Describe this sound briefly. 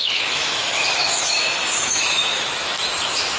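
Wild birds chirping and calling in a steady outdoor ambience.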